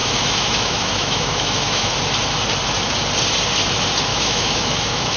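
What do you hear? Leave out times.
Food sizzling inside a Landmann gas grill with its lid closed: a steady hiss.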